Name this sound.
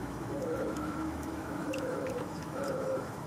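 pigeon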